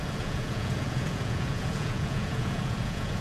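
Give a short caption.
Heavy trucks' diesel engines running amid road traffic.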